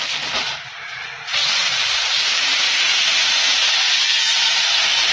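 Handheld angle grinder grinding the flat steel strips of an iron chair seat: a steady, harsh hiss that starts abruptly about one and a half seconds in and holds.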